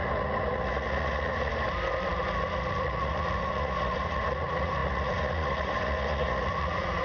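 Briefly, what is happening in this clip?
Quadcopter's electric motors and propellers whining steadily in flight, recorded close up by the camera mounted on the drone itself. The pitch wavers slightly up and down as the throttle shifts.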